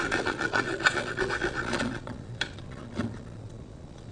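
Metal file rasping faintly back and forth on the edge of a hole just drilled in a copper water pipe, deburring its rough edges. The rasping fades out after about two seconds, followed by a few light ticks.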